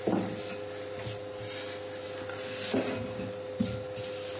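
Wooden rolling pin rolling puff pastry out thin on a floured worktop: a soft rubbing with three short knocks of the pin.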